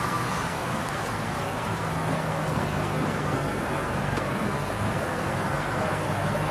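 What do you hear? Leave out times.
Steady outdoor background noise of road traffic.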